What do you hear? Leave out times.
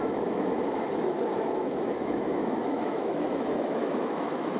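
Double-deck passenger coaches of a departing SNCF electric push-pull train rolling past at close range: a steady heavy rumble of wheels on rail.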